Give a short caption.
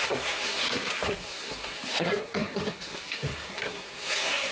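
Knocks and rattles of tools and parts being handled in a sink cabinet.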